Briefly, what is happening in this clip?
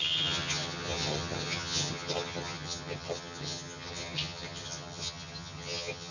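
Rice and curry being mashed and mixed by hand on brass plates: soft wet squishing with small scattered clicks and crackles.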